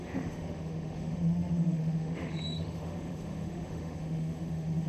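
ThyssenKrupp machine-room-less traction lift car travelling upward: a steady low hum of the car in motion, with a brief faint high beep near the middle.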